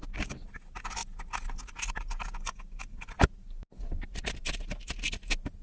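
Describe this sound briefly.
Handling noise from a clear plastic box and small white plastic wire connectors being fitted by hand: scattered scratches, scrapes and taps of plastic, with several sharper clicks.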